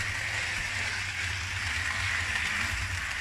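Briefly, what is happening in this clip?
Model diesel multiple unit running on the track.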